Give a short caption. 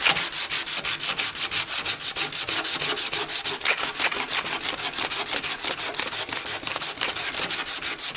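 80-grit sandpaper rubbed by hand, without a block, over cured fiberglass body filler on a car door, working it back smooth.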